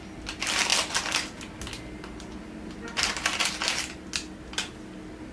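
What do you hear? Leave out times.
Plastic-gloved fingers rustling and crinkling as they handle and set gummy candies onto ice cream rolls, in two short bursts with a few light clicks after, over a steady low hum.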